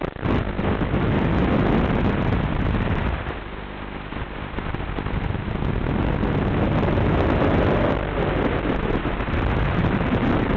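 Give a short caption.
Electric motors and propellers of a small radio-controlled FPV aircraft, picked up by its onboard microphone.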